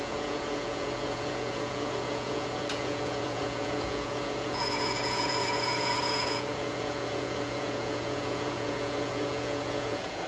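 Metal lathe boring out a shaft coupler with a carbide-insert boring bar on slow carriage feed: a steady geared hum with cutting noise from an interrupted cut through the old keyway. A high squeal rings for about two seconds near the middle, and the hum drops away about ten seconds in.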